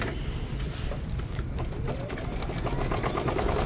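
Brother Luminaire Innov-is XP2 embroidery machine stitching out the appliqué feet: a fast, steady run of needle strokes, with a faint rising whine in the middle.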